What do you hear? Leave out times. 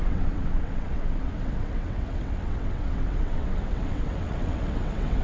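Steady low rumble on the open deck of a car ferry under way: wind buffeting the microphone over the hum of the ship's engines.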